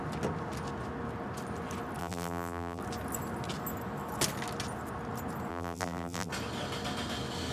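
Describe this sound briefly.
Keys jangling.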